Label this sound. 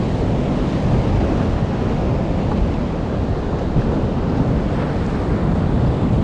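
ocean waves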